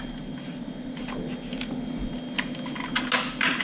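Plastic housing of a clothes iron being pressed back onto its body: handling noise, then several sharp plastic clicks in the last second and a half as the shell snaps into place. A low steady hum runs underneath.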